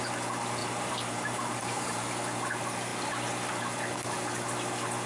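Water trickling and dripping in a small goldfish tank, a steady hiss dotted with small plinks, over a low steady hum. A sharp click sounds once about three and a half seconds in.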